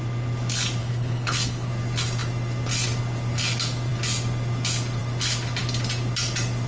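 Socket ratchet clicking in short strokes, roughly one or two a second, as the small 8 mm bolts of a motorcycle heat-shield bracket are loosened, over a steady low hum.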